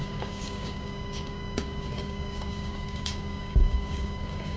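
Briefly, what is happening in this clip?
Steady low electrical hum under small handling noises on a tabletop.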